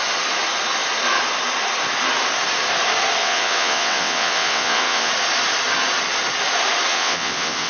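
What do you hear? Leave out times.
Steady hiss of steam escaping from a standing steam locomotive.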